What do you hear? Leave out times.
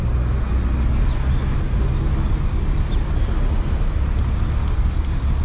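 Steady wind rumble on the microphone and road noise from riding a bicycle through city streets.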